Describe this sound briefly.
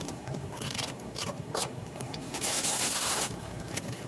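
Metal spoon scraping coconut meat from the inside of a coconut shell: faint scratches and small clicks.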